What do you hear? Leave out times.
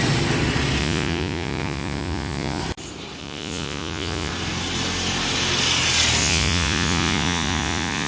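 Street traffic: motor vehicles passing close by one after another, engine noise swelling and fading several times.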